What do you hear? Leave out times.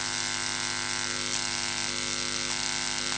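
Steady electrical hum and buzz with many overtones, the kind an amplified keyboard and PA rig puts out when it is switched on and idle.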